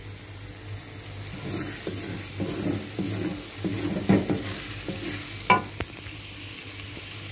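A wooden spatula stirs and scrapes ground spice paste dry-frying in an aluminium wok. The scraping strokes start about two seconds in, and there is a sharp knock a little past the middle.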